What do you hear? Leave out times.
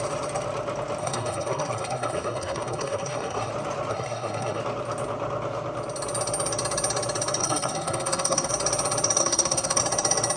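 Milling machine fly-cutting the top face of a hard cast iron exhaust manifold with a Criterion adjustable fly cutter and carbide tool: steady machine running with the repetitive hammering of the interrupted cut and a high whine.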